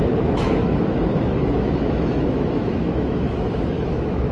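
New York City subway train running through an underground station, a loud steady rumble with a steady hum under it and a brief sharp noise about half a second in.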